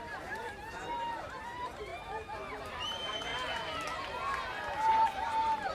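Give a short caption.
Many overlapping voices of softball players and onlookers calling out across the field.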